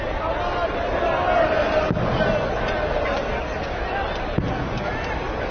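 Two darts striking the dartboard, two sharp short thuds about two and a half seconds apart, over a steady murmur from the arena crowd.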